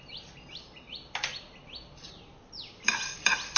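A spoon stirring black peppercorns and dried red chillies in a dry frying pan: a single clink about a second in, then quick clinking and scraping strokes with a metallic ring from about two and a half seconds in. Birds chirp in the background before the stirring starts.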